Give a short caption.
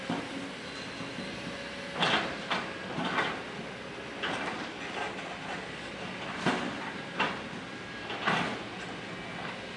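Kobelco SK200 hydraulic excavator's diesel engine and hydraulics running steadily under load. Over it come repeated sharp, irregular knocks and clatters as the bucket scrapes and strikes a rock cliff face and loosened rock falls away.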